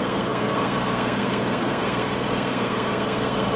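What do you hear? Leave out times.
TYM 2515 compact tractor's diesel engine running steadily at an even speed while it drives the backhoe attachment digging a trench.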